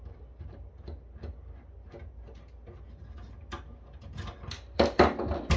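Precision screwdriver backing screws out of a small cooling fan in a metal equipment case: faint, regular ticking, then louder clicks and clatter from about three and a half seconds in as the fan is worked loose.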